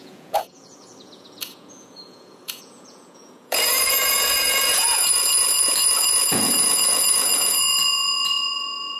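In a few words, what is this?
alarm clock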